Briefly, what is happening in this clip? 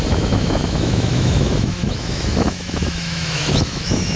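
Xtreem Fly Eye quadcopter's electric motors and propellers whining, picked up by its onboard camera with wind rushing over the microphone. The pitch of the whine rises and falls several times as the throttle changes.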